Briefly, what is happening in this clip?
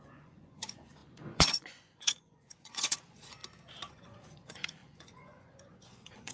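Metal clinking as an adjustable wrench works the rusty nuts on an old steel bicycle frame and tools and parts knock against it.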